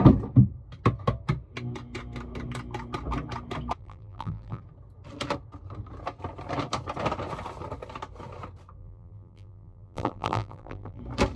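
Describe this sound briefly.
Kitchen knife chopping on a cutting board: quick, irregular knocks in runs, with short pauses between.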